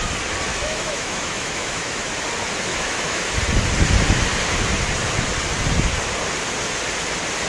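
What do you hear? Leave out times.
Steady rain falling.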